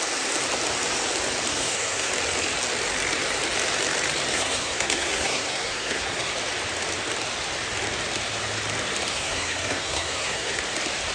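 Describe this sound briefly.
HO scale passenger train rolling past at close range: the metal wheels of the streamlined cars running on the track make a steady rattling hiss of many fine clicks.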